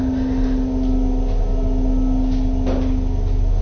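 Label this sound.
ambient drone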